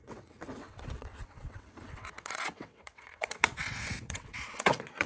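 Cardboard scraping and rubbing as a boxed set of trading-card packs is worked out of its outer cardboard box, with a longer sliding scrape about three and a half seconds in and a few sharp knocks near the end.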